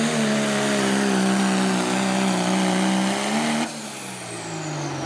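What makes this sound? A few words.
truck engine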